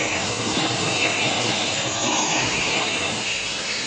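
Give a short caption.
A chorus of birds calling: many short chirps and whistles.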